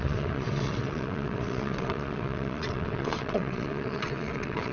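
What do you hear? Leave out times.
Scattered light clinks and scrapes of a spoon on a steel plate over a steady background hum.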